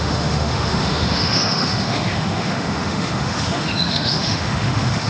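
Outdoor ambience: small birds chirping over a steady low rumble of background noise, with a few short calls and then a quick run of chirps near the end.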